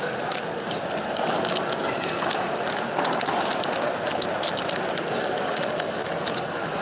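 Scattered hand clapping from a crowd over steady crowd chatter, the claps densest from about one and a half to five and a half seconds in.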